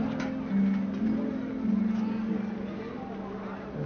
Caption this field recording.
During a day off, the main tourist avenue of Copenhagen called Nyhavn. Most people are discreet.